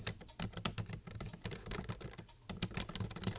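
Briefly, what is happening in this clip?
Fast, continuous typing on a low-profile Logitech computer keyboard: a dense clatter of key presses from both hands hitting random keys, with a few brief pauses.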